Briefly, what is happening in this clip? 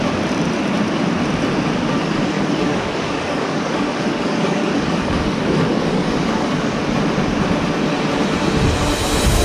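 Shallow creek water rushing over flat rock ledges: a steady rushing noise that barely changes.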